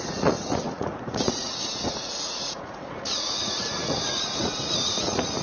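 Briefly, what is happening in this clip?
Electric angle grinder running with a paint-stripping disc, scouring old paint off steel tubing with a steady high whine and hiss.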